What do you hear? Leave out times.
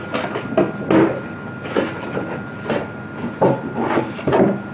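A small brush scrubbing thinned silicone into a sheet of soft card, in irregular short scratchy strokes and taps.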